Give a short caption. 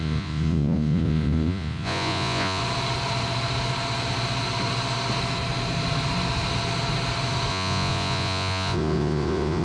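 Field generators for the drone ground control shelters running with a steady machine hum and whine.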